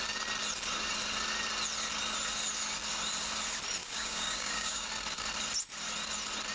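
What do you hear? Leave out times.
Dental handpiece drilling on an impacted wisdom tooth during surgery, running steadily.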